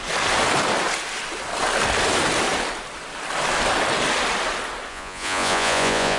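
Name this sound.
waves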